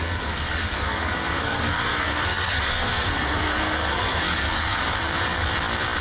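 Onboard sound of a KTM 520 EXC supermoto's single-cylinder four-stroke engine pulling steadily at road speed, its note and loudness rising slowly, under heavy wind rush on the microphone.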